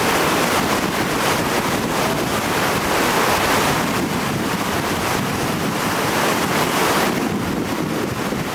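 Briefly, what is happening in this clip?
Whitewater rapids rushing over rocks.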